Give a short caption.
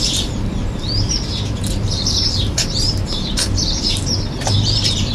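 Small birds chirping continuously in quick, short overlapping notes, with a low steady hum underneath.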